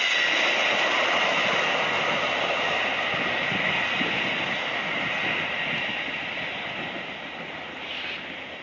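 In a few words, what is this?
train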